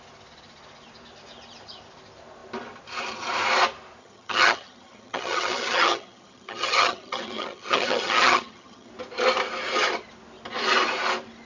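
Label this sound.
chicken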